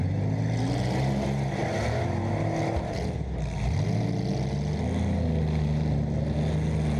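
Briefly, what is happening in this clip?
Compact demolition derby car's engine running and revving, heard from inside the car.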